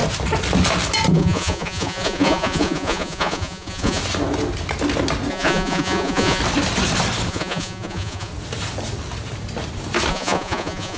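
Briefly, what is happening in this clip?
Five-week-old labradoodle puppies playing: an uneven run of light clicks, clatter and knocks from paws on a hard floor, toys being pushed about and metal cans hanging on cords being bumped.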